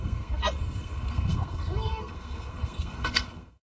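Hot forged steel knife blade quenched in a bucket of water, over a steady low rumble, with a few short squeaky voice sounds. A metallic clink comes near the end, as the tongs are set down on the anvil.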